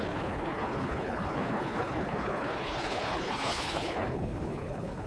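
Jet ski running at speed across flat water, heard from a camera mounted on the craft: a steady rush of wind buffeting the microphone over the engine and hull noise, with a brighter hiss swelling about two and a half seconds in and fading a second later.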